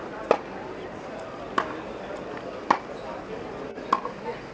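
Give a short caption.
Tennis rackets striking a tennis ball in a practice rally.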